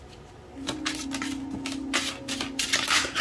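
Oracle cards being shuffled by hand: a run of soft flicks and snaps of card stock, with one sharper snap about three seconds in. A steady low hum sounds under the shuffling from about half a second in.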